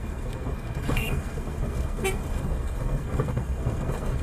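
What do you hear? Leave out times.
A vehicle's engine and road rumble, heard from inside the cabin as it drives over a rough, rocky dirt road. A few sharp knocks and rattles come as it jolts over the bumps.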